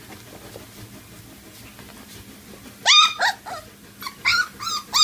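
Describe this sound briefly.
Polish Lowland Sheepdog puppies, about four weeks old, yipping and whimpering in play.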